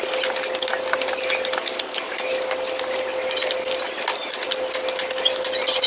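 Playing cards being pulled out, one after another, from between a freshly spray-painted motorcycle mag wheel's rim and its tyre: a dense run of small crackles, scrapes and snaps, over a faint steady hum.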